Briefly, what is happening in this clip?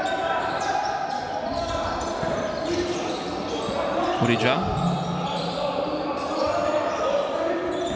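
Basketball dribbling on a hardwood court in a large indoor hall.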